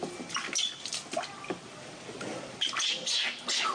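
Water splashing and dripping in quick, irregular bursts as a wet baby monkey is washed by hand, with a few short high squeaks from the monkey.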